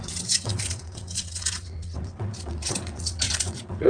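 Trading cards being handled and flipped through, with a run of light, irregular clicks and rustles.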